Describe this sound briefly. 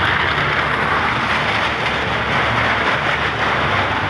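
Car engine running hard at steady high revs as the car circles the wall of a well of death, with tyre noise on the wooden planks; a loud, continuous din with no breaks.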